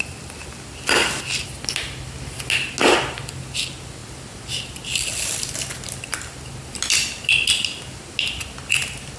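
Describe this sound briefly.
Small plastic slime containers handled over a glass dish: scattered sharp clicks and taps of plastic, with a few short rustles in between.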